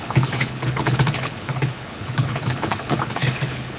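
Computer keyboard typing: a quick, irregular run of soft key clicks.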